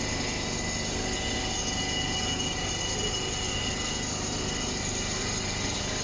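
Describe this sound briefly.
Computer-controlled frame quilting machine stitching: a fast, even mechanical clatter from the needle head over a steady machine hum.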